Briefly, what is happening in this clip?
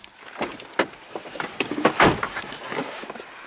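Passengers getting out of a pickup truck's back seat: the door handling and clothing rustling.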